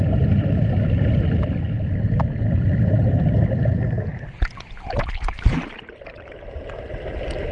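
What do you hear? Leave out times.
Churning pool water and bubbles heard underwater through an action-camera housing.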